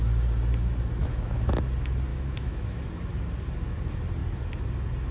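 Steady low background rumble with a few faint clicks, one a little stronger about one and a half seconds in.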